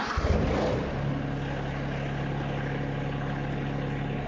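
TYM T254 tractor engine coming in suddenly loud, then running steadily at raised revs. Near the end the note dips briefly as the loader begins lifting a pallet of about 890 lb of salt bags.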